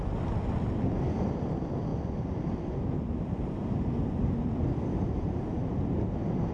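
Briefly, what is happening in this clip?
Steady wind rush buffeting the microphone of a camera carried by a skier moving fast downhill, mixed with skis sliding and scraping over packed snow.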